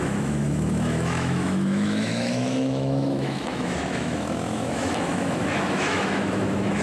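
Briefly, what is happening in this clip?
Superbike and supercar engines revving and accelerating through city streets, one after another, the engine notes repeatedly climbing and dropping back as each gear is run up and the vehicles pass.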